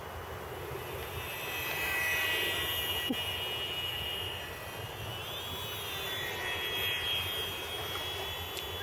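The small electric motor and propeller of an ultra-micro RC plane whining in flight. The whine swells as the plane comes near, and its pitch bends up and down about five to six seconds in as the plane passes close. A short sharp pop about three seconds in.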